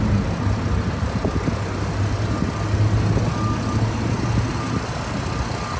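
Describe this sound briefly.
2013 Porsche Panamera engine idling steadily, a low even hum through the exhaust.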